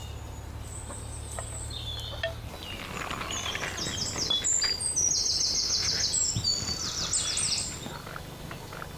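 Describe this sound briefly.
Birds singing outdoors.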